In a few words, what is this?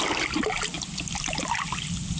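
fish splashing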